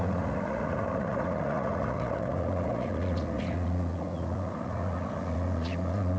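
Four-engine piston propeller aircraft flying past low, its engines making a steady deep drone with a slow, regular throb as the engines beat against one another.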